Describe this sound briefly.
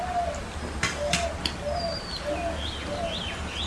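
Birds calling.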